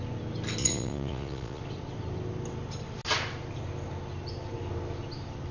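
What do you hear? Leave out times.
A few light metallic clinks of hand tools against the valve tappets and adjusting screws of a Willys F-134 Hurricane engine as the exhaust valve lash is checked and set.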